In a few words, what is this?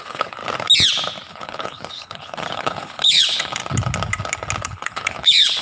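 parakeet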